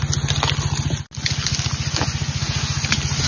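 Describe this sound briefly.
Spray gun hissing as it sprays a herbicide mist onto weeds. Under it runs the steady hum of the small Robin 3.5 hp petrol engine that drives the power sprayer's pump.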